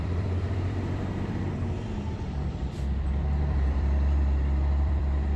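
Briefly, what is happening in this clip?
Scania 113H truck's straight-six diesel engine running, heard from inside the cab in slow traffic.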